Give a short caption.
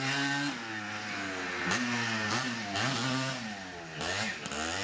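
Vintage enduro motorcycles riding past, their engines revving up and dropping back again and again as the riders work the throttle and change gear.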